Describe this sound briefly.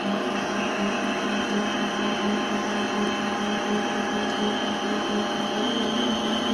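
Electric stand mixer running at high speed, its wire balloon whisk beating eggs and sugar to a pale, thick foam, with a steady motor whine.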